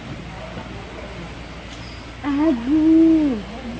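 A child's voice making a short hummed sound about halfway through: a brief wavering start, then one held note of about a second that drops away at the end.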